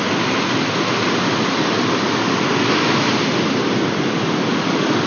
Neringos sav., Lithuania - Windy Beach
Recordist: Raimonda Diskaitė
Description: Windy day on the beach. Large waves crashing, lifeguard warning whistles and kids talking in the background. Recorded with ZOOM H2N Handy Recorder.
31 July 2016